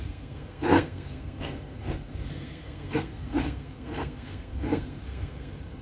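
HB graphite pencil sketching on sketchbook paper: about eight faint, short scratching strokes, the loudest about half a second in, over a low steady hum.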